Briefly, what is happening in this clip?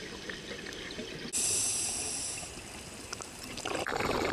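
Scuba diver breathing through a regulator underwater.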